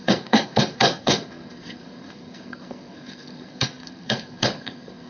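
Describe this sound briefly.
Cleaver chopping meat in quick runs of three to six sharp strikes, with short pauses between runs.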